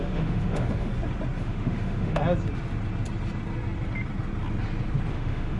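Steady low rumble of car and traffic noise heard inside a car's cabin, with brief faint voices now and then.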